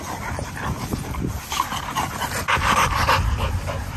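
A pack of XL American Bully dogs at rough play, panting and scuffling, with a louder flurry about three seconds in.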